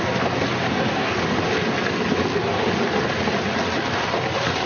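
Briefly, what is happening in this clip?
Rotary shear shredder cutting whole truck tyres between its turning hooked blades. It makes a loud, steady grinding din.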